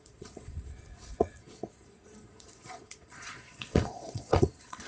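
Wooden spatula stirring a thick mixture in an iron wok over a wood fire: soft scrapes and light taps, then two loud knocks of wood on iron near the end.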